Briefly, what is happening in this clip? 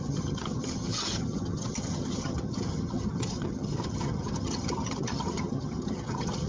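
Someone rummaging around a car interior looking for coins: scattered rustles, clicks and scrapes.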